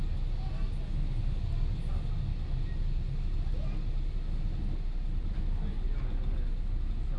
Banqiao, Taiwan - inside the Trains
inside the Trains, Sony PCM D50 + Soundman OKM II